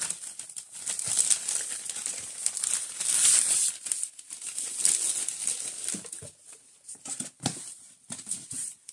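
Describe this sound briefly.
Thin plastic wrapping rustling and crinkling as it is pulled out of a box.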